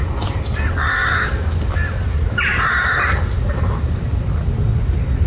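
A bird giving two harsh calls, the second about a second and a half after the first and louder, over a steady low rumble.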